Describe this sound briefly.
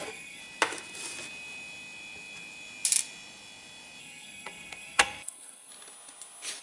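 Light handling clicks and taps from a screwdriver and fingers working at a hard disk drive's controller board and ribbon-cable connector: about five sharp clicks spread through, with fainter ticks between.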